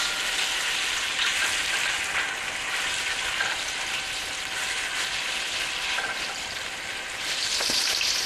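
Turkey pieces sizzling as they sear in hot olive oil and margarine in a stainless steel pot, the browning stage of a sauté. A sharp click comes right at the start, and the sizzle grows louder near the end.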